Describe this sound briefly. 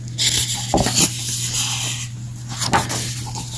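A page of a hardcover picture book being turned by hand: soft paper rubbing and rustling, with a few light taps.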